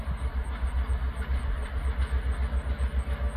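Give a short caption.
Diesel locomotive engine running with a steady, fast low throb, close by.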